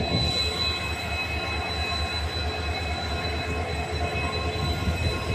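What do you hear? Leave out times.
WDP4D diesel-electric locomotive, a two-stroke EMD 16-cylinder engine, idling close by: a steady low throb with steady high-pitched whines over it.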